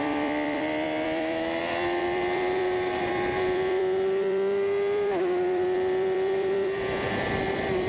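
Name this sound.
motorcycle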